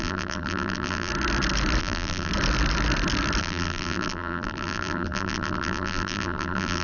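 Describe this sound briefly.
Wind rushing over a moving camera's microphone, with tyre noise on a wet road, during a fast descent.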